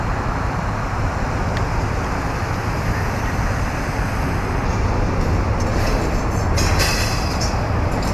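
Freight train cars rumbling steadily, with high metallic squeals and screeches of steel wheels on rail coming in about five seconds in.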